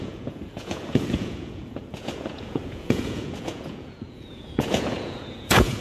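Fireworks and firecrackers going off: irregular sharp cracks and pops, with a louder bang near the end and a faint falling whistle in the middle.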